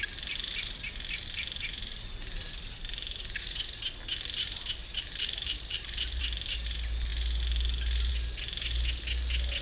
More clattering frogs and birds at the pond and rice field in front of Puh Annas most beautiful guesthouse, very peaceful and lively at the same time.
Amphoe Hot, Chang Wat Chiang Mai, Thailand, 20 August